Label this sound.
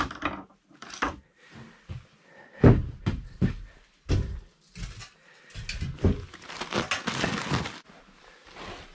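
insulation knife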